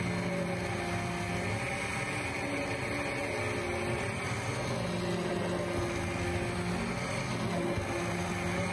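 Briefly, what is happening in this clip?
Handheld immersion blender running in a slow cooker full of soft cooked apples, pureeing them smooth.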